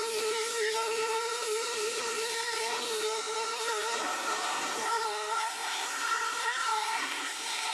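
Spindle of a DIY 4040 CNC router running with a steady whine while a 2 mm tapered ball-nose end mill carves a relief into a wooden board, with the noise of the cut over it.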